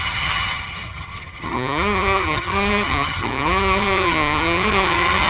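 KTM 105 two-stroke dirt bike engine heard from the rider's helmet, revving up and down under the throttle. The revs drop away and the engine goes quieter about half a second in, then climb again about one and a half seconds in and keep rising and falling, over a steady rush of wind.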